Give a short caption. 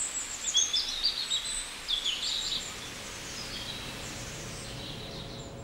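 Small birds chirping.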